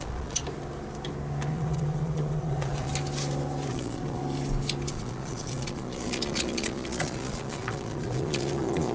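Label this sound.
grommet lubricating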